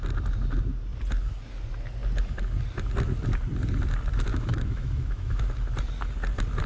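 Wind buffeting the microphone of a camera on a mountain bike riding fast down a rocky dirt trail, with the tyres rolling over dirt and stones and the bike rattling in many short sharp clicks and knocks.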